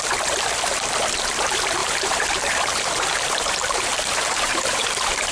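Steady trickling and bubbling of water with many faint crackles, the water circulating in a hydroponic bucket system.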